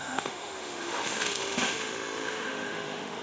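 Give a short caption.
Small New West chainsaw cutting into a tree trunk.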